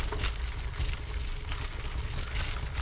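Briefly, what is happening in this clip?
Wind buffeting the microphone of a camera carried by a runner, a steady loud rumble, with scattered crunching footfalls on the trail.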